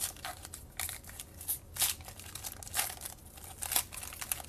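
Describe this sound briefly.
A foil Panini Chronicles trading-card pack being torn open and crinkled by hand.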